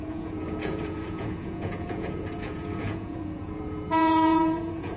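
KRL commuter electric train's horn, one short loud blast about four seconds in, over steady background tones and a few faint clicks.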